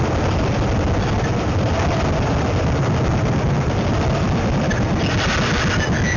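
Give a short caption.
Classic motorcycle engines running at road speed, heard from a moving bike with heavy wind rumble on the microphone.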